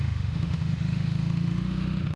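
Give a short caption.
Small pit bike engine, a Honda 50cc bored out to 90cc, running steadily at part throttle as it is ridden along.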